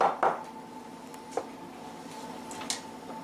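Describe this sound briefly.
Glassware and a metal spoon clinking against a glass mixing bowl of flour and cocoa.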